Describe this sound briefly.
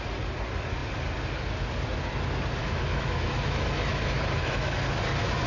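Diesel locomotive hauling a train towards the listener.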